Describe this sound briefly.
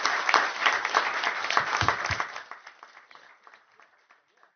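Audience applauding.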